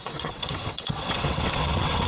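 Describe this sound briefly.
Handling noise from a video camera being moved and re-aimed: scattered sharp clicks and knocks.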